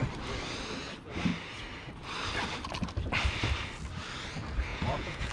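Steady rushing noise of wind buffeting the microphone and sea around an offshore fishing boat, rising and falling in strength.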